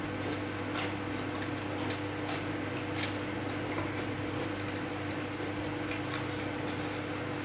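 A person eating rice and side dishes with their fingers from a plastic plate and chewing: faint, scattered small clicks and smacks over a steady low hum.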